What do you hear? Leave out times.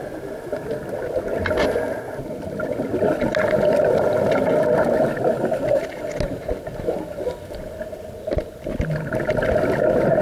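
A scuba diver's regulator breathing underwater.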